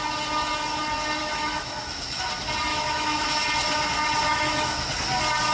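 ALCO diesel locomotive sounding its horn in long blasts with short breaks between them, over the rumble of the engine and train, growing louder as the train approaches.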